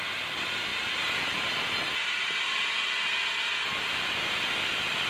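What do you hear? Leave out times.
Sawmill band saw running and cutting through a squared timber beam fed along the table.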